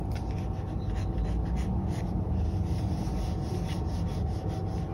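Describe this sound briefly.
Graphite pencil (Pitt Graphite Matt) scratching on drawing paper in runs of many quick, short strokes, with short pauses between runs, over a steady low hum.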